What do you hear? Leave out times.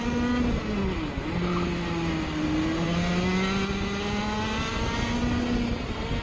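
Sirio TT85 100cc two-stroke kart engine at racing revs, heard from on board the kart. Its pitch climbs steadily along each straight and drops sharply under braking into the corners, over and over.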